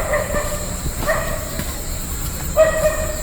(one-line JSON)
{"title": "金龍湖, Xizhi Dist., New Taipei City - Dogs barking", "date": "2012-07-16 05:53:00", "description": "Early in the morning, At the lake, Dogs barking\nBinaural recordings, Sony PCM D50", "latitude": "25.07", "longitude": "121.63", "altitude": "21", "timezone": "Asia/Taipei"}